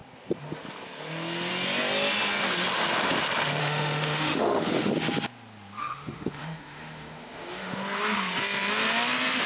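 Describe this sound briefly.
Rally cars at full throttle on a gravel stage, one after another: each engine revs up, drops back at a gear change and climbs again as the car goes past.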